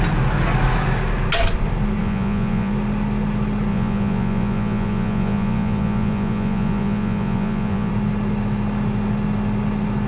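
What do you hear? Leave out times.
Tractor engine running steadily, heard from inside the cab with the door open.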